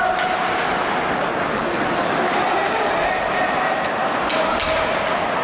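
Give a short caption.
Ice hockey rink ambience during play: a steady murmur of crowd voices in the arena, with a few sharp knocks of sticks and puck on the ice.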